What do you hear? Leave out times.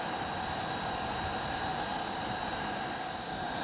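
Small turbine engine of a scale F-16 RC jet running at idle with a steady high whine over a rushing hiss.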